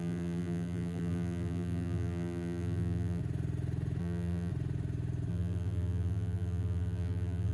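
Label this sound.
motorcycle engine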